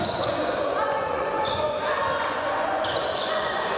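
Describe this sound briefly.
Sound of a women's basketball game in a large hall: the ball bouncing on the hardwood court amid voices calling out on and around the court.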